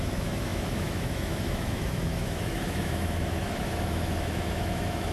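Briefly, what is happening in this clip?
Single-engine light aircraft's engine and propeller running at a steady, even drone in level flight, heard from inside the cabin.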